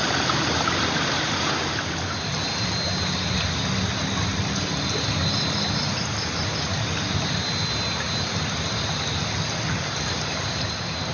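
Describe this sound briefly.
A shallow rocky river flowing and trickling steadily over stones, with a high, pulsing chirr that comes and goes on top.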